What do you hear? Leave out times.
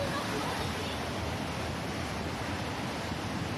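Steady wind buffeting the microphone over the rush of rough sea water churning around the bridge piers.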